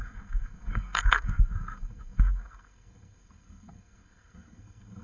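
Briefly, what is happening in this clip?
Plastic fishing kayak on the water: a steady low rumble of water against the hull and air on the microphone.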